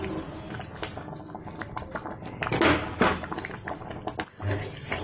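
Granulated sugar poured into a pan of simmering grape paste, with a soft hiss as it pours. About three seconds in come two sharp knocks of kitchenware against the pan.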